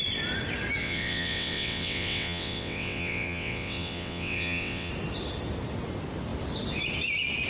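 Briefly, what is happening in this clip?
Songbirds singing outdoors in several bouts of short, high-pitched chirping phrases with pauses between them, over a faint steady background hiss.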